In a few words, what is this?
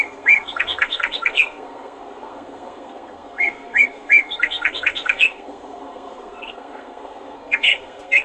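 bird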